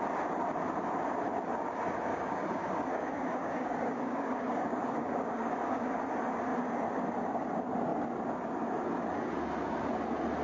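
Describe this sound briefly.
Steady, loud rush of wind and road noise buffeting the microphone of a camera mounted on the front of a moving car.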